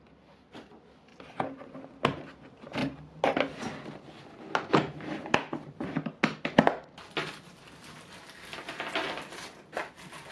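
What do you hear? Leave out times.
Steel drill bits clicking and rattling as they are picked out of a plastic bit case and handled, with sharp knocks in quick succession.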